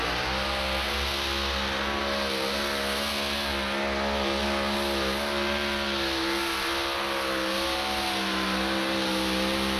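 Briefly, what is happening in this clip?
Tractor-pulling engine revving up.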